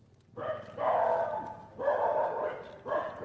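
An animal calling loudly and repeatedly, starting about half a second in, in three bouts of about a second each.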